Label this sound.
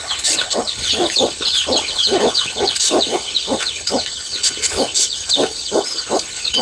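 chicken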